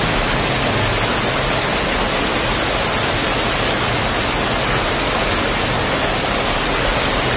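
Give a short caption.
Steady rush of turbulent water pouring through a concrete drainage channel into a box culvert.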